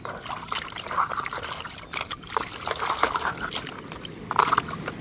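Water sloshing, trickling and splashing irregularly in a plastic bowl as a hand swishes a muddy toy figure through it to wash off the dirt.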